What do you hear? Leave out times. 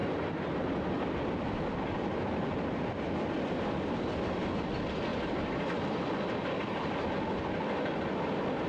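Double-stack container freight train rolling past, a steady rumble with wheel clatter over the rail joints.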